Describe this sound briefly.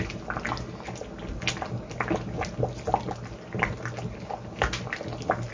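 Pot of thick black soup of bitter leaf and spinach simmering, bubbles popping irregularly at its surface, over a low steady hum.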